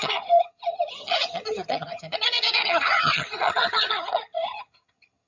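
A person's voice babbling made-up gibberish in a high-pitched, giggly character voice, until it stops near the end.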